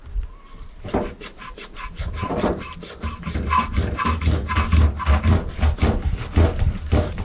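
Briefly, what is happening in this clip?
Hand-operated plastic drum pump being worked up and down in a metal barrel.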